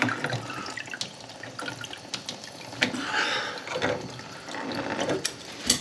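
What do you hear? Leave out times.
Water running and dripping from a central heating pump's slackened union nuts into a foldable bucket, with occasional clicks and knocks from handling the pump fittings. The flow means the pump isolation valves are not fully shutting off.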